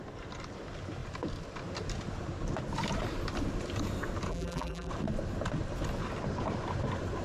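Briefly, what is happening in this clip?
Small boat sitting in shallow mangrove water: water lapping at the hull, with scattered small knocks and clicks over a steady low rumble.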